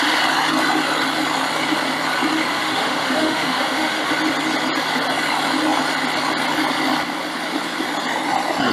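Electric countertop blender running steadily, whirring a thin garlic, milk and mayonnaise mixture while olive oil is slowly drizzled in through the lid to emulsify it into garlic sauce. The motor stops near the end.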